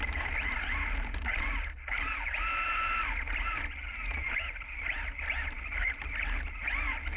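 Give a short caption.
RC truck's motor whining, its pitch rising and falling with the throttle, over a heavy low rumble as the onboard camera rides the truck across slush and snow.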